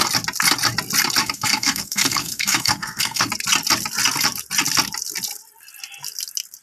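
Hand water pump (nalka) drawing water after a new piston washer was fitted, water gushing and splashing from its spout in uneven surges. The flow dies away about five seconds in.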